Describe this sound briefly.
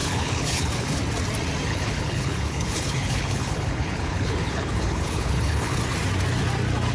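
Steady low rumble of road traffic.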